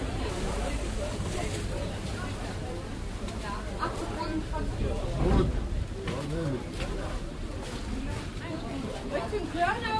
mettmann, markt
wochenmarkt morgens im frühjahr 07, gang um die kirche vorbei an diversen ständen
project: : resonanzen - neanderland - social ambiences/ listen to the people - in & outdoor nearfield recordings
marktplatz an der kirche, 19 April 2008